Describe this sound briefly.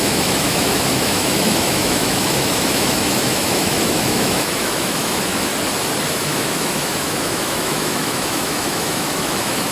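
Mountain stream rushing over boulders as white water in a narrow limestone gorge, a steady roar of water.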